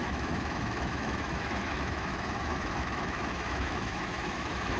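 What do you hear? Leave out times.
Jonsson 1208 tracked mobile jaw crusher running under load, with its diesel engine and rock being crushed making a steady heavy rumble. A Volvo 480EL excavator feeding it adds engine noise.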